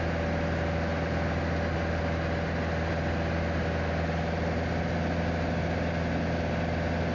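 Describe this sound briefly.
Light touring aircraft's piston engine and propeller droning steadily, heard inside the cabin.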